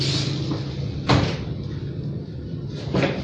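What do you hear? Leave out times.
Cardboard bike box and packaging being handled.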